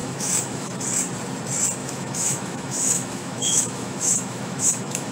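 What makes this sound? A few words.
scissors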